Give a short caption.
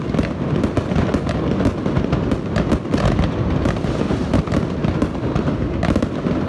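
Fireworks display: aerial shells and comets firing and bursting in a rapid, irregular barrage of bangs, with no let-up.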